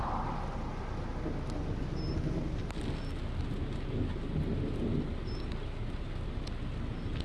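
Thunderstorm ambience in open country: a steady rushing noise with a low rumble underneath, broken by a few sharp ticks and a few faint, short high chirps.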